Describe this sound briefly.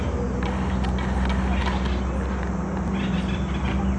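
Outdoor ambience: a steady low hum, with bursts of bird chirping coming and going several times.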